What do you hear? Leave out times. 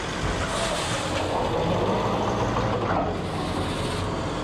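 Forklift engine running and revving as it lifts a pallet off the trailer bed and drives away.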